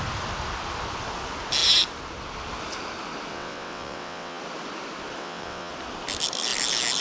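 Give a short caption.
Steady rush of a shallow trout stream running over a riffle.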